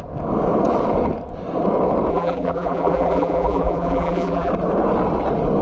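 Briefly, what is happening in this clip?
Skateboard wheels rolling over the asphalt of a pump track, a loud continuous rolling noise that rises and falls in loudness as the rider pumps through the rollers and berms.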